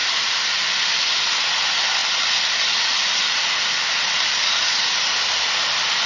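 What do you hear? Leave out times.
HO-scale model freight trains rolling past on track, a steady hiss of many small wheels running on the rails with the locomotives' motors.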